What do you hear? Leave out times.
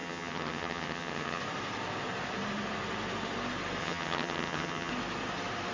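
Engines of two heavy forklifts running steadily as they drive together carrying a single huge log.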